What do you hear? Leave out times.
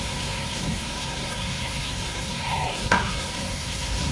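Shrimp curry masala frying in a stainless steel pot with a steady sizzle while it is stirred with a wooden spoon.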